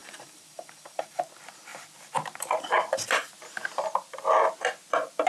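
Handling noise as cables are plugged into an XUM1541 USB floppy adapter board: irregular small clicks, taps and rustles of connectors and cable. Sparse at first, busier and louder from about halfway on.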